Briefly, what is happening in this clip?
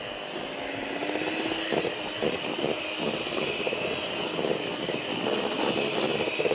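Electric mixer motor running steadily while beating egg yolks with sugar for a custard.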